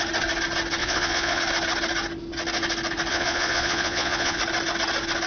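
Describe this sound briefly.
Carrots rubbed up and down a metal hand grater into a stainless steel bowl.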